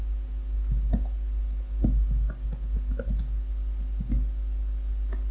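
Computer keyboard typing: scattered, irregular key clicks as a query is typed, over a steady low hum.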